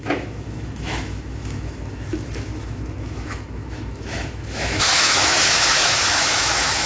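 Boiling sugar syrup poured onto hot roasted semolina (sooji) in a pan, setting off a loud, steady hiss and sizzle that starts suddenly about four and a half seconds in. Before that, a few faint scrapes of a spatula stirring the dry semolina.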